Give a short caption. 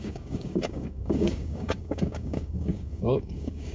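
Scattered short clicks and rustles of someone rummaging by hand for a paper receipt inside a car, over a faint low hum.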